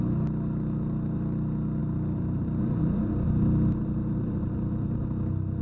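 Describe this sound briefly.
KTM 990 Adventure's V-twin engine running steadily under way on the road, its revs easing off and picking back up a couple of times.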